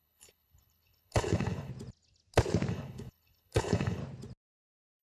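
Homemade carbide cannon, a large pipe gun fired by igniting acetylene from calcium carbide, going off with three loud bangs a little over a second apart. Each bang trails off over most of a second.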